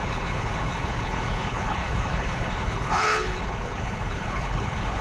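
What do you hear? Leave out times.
Steady rumble of bus engines and general bus-terminal noise.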